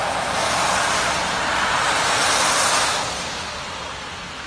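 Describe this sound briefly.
An SUV passing on a wet road, its tyres hissing through the standing water.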